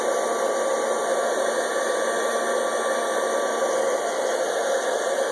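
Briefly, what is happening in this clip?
Hot-air popcorn popper running steadily, its fan blowing heated air through green coffee beans, with a faint motor hum under the noise. The roast is still early, before first crack, so no cracks are heard.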